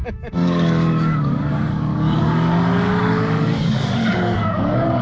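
A drift car's engine held at high revs, its note wavering slightly, over the hissing squeal of tyres sliding sideways. It starts abruptly about half a second in.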